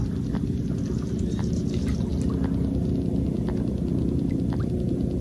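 Steady low background rumble with faint scattered ticks. Near the end comes a spinning-rod cast: a quick swish as fishing line runs off the reel, falling in pitch.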